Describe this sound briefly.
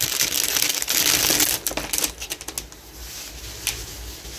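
Thin clear plastic packaging crinkling and rustling as it is handled and pulled open to take out a folded cloth bag.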